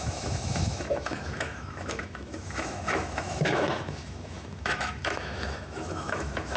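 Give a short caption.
Hands fitting a cap screw and aluminum tool rest onto the steel brace rod of a bench grinder: scattered light metal clicks, taps and scraping as the parts are handled and the screw is started.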